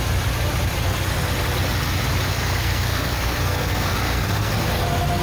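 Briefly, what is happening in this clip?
Narrowboat's inboard diesel engine running at low revs, a steady low chugging, with water rushing through the lock gate.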